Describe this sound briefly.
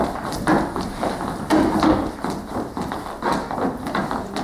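Footsteps on a wooden stage floor.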